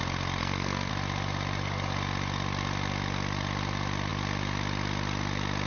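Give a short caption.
Farm tractor's diesel engine running steadily, heard while disc harrowing.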